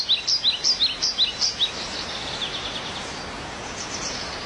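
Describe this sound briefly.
Small birds singing and calling over steady outdoor background noise.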